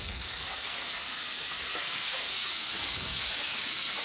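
Heavy rain pouring down onto wet, flooded pavement, a dense steady hiss. A low rumble of wind on the microphone dies away in the first half second.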